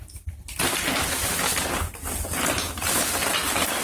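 Plastic sack rustling and crinkling as it is handled, with pieces of moose antler shifting inside it.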